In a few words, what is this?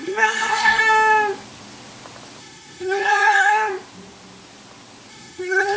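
cat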